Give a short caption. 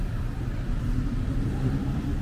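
City street traffic: a steady low rumble of vehicles that grows louder.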